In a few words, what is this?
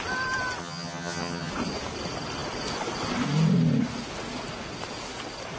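hippopotamus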